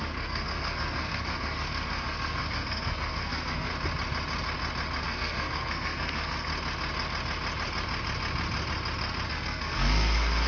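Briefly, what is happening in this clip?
Caterpillar 3116 inline-six diesel engine idling steadily with a fine rapid clatter.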